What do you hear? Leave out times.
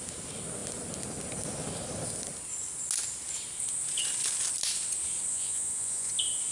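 Outdoor bush ambience.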